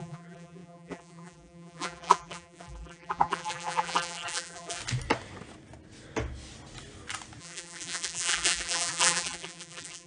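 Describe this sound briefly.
Foil wrappers of 2017 Panini Stars and Stripes baseball card packs crinkling and tearing in repeated bouts as the packs are ripped open by hand.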